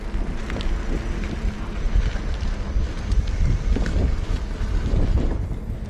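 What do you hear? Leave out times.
Wind buffeting the microphone of a moving bicycle, a loud low rumble with a few light clicks and rattles from the bike.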